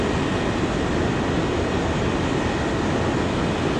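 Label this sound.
spillway water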